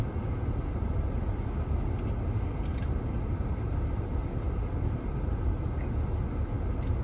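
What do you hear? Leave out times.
Steady low rumble of a car idling, heard from inside its cabin, with a few faint small clicks.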